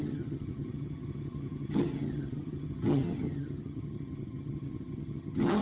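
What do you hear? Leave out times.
Honda CBR954RR inline-four engine running through a Dominator aftermarket exhaust.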